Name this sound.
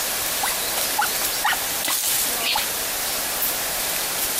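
water splashing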